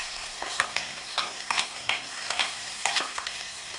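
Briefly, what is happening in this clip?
Chopped onions sizzling in hot oil in a steel kadhai as they are pushed in off a steel plate with a metal spoon. Repeated sharp clinks and scrapes of the spoon on the plate sound over a steady sizzle.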